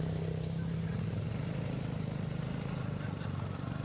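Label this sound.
vehicle engine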